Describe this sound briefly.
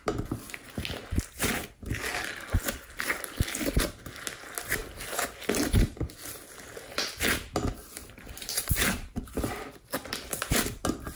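Hands squishing, kneading and stretching glittery pink slime, giving irregular sticky crackles, pops and tearing sounds.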